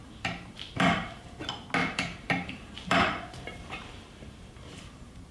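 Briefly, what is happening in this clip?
Steel wrenches clinking on the hydraulic hose fitting of a scissor lift's power unit as the fitting is tightened: an irregular run of sharp metal clinks and taps.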